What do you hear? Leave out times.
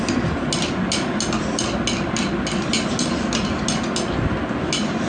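Chopsticks clicking and tapping against plates while two people eat Maggi instant noodles.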